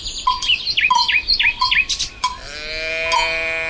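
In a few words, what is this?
livestock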